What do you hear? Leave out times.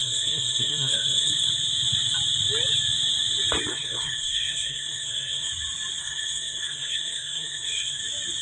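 Steady high-pitched insect chorus.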